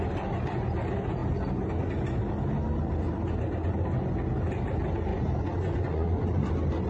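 Backhoe loader's diesel engine running steadily as the machine is maneuvered.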